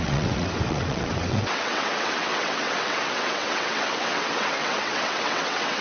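Floodwater rushing through a street with a deep rumble. About one and a half seconds in it cuts abruptly to a steady, even rush of flowing water without the low rumble.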